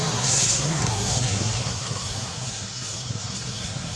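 A low, steady rumble that swells about half a second in and then eases off.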